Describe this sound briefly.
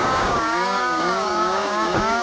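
Two-stroke chainsaw engines mounted on bikes, revving against each other in a rev-off.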